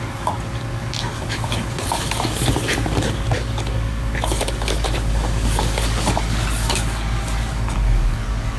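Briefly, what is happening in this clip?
Small dog mouthing and pawing a hard plastic toy bone.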